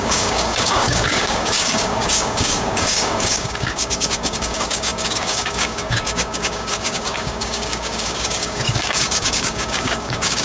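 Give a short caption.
Small stripped metal toy-truck parts being wiped by hand with a paper towel.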